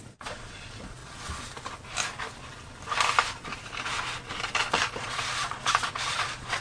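A spar being slid through the cored channel of a foamboard wing, with irregular scraping and rustling of the foam and its paper skin as the wing is handled; it gets busier about three seconds in.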